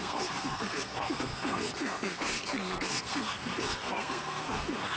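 Three-week-old French bulldog puppy grunting and whimpering in short squeaks that fall in pitch, about three or four a second, with noisy snuffling breaths in between.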